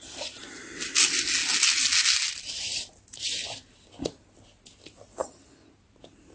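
A stiff diamond-painting card sliding and rustling across a tablecloth as it is turned round, a loud scraping hiss lasting about two seconds. A shorter rustle and a few light clicks follow.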